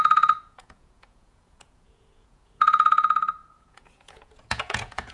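A GPO 776 rotary dial telephone's mechanical bell rings in two short bursts about three seconds apart. Near the end, the plastic handset knocks and clatters a few times as it is set down on its cradle.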